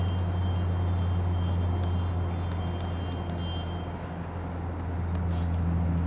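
A steady low mechanical hum, like an idling engine, with a few faint clicks over it.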